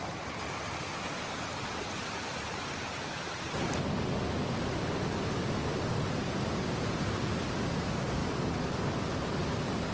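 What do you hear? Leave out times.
Small rocky creek rushing over stones, a steady loud water noise.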